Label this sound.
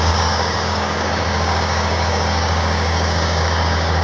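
grapple crane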